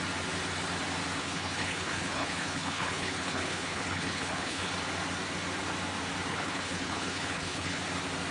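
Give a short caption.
Gas-heated pork rind batch fryer running: a steady machine hum with several low tones under an even hiss, from the fryer's motor and burner and the rinds frying in oil.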